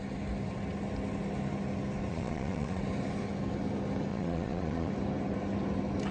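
Steady low machine hum with one constant tone, even and unchanging, and a brief faint crackle of small clicks near the end.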